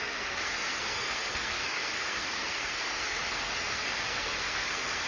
Sound effects > Objects / House appliances
WATRSpray-Samsung Galaxy Smartphone, MCU Water Hose, Mist Mode Nicholas Judy TDC
A water hose spraying in mist mode.